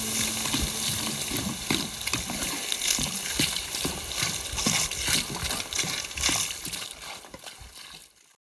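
Campfire being doused with water from a jug: water splashing onto the burning wood and coals with hissing and irregular crackling pops as the fire is put out. The sound dies away and cuts off suddenly near the end.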